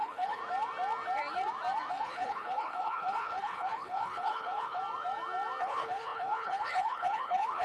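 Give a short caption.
Several sirens sounding at once.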